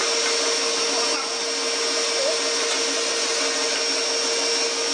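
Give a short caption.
Electric stand mixer running steadily with a constant whine, whisking eggs and sugar for a sponge cake batter.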